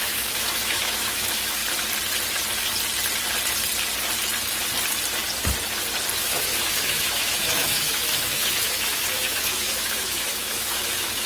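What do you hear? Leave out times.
Chicken wings deep-frying in hot oil.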